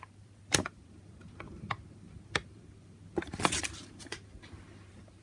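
Folded paper insert sheet being handled and set aside: a few faint separate clicks and taps, with a short rustle about three seconds in.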